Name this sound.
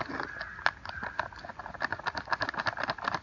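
pouring feed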